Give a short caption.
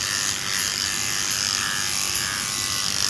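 Cordless electric pet clipper running steadily as it shaves a small dog's matted coat down close to the skin.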